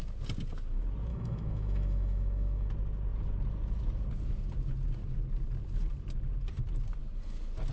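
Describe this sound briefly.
Škoda Octavia's 1.9 TDI four-cylinder pumpe-düse diesel idling.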